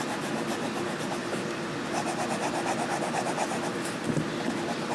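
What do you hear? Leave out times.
Noodler's Tripletail fountain pen nib scratching faintly across lined notepaper as it draws and doodles.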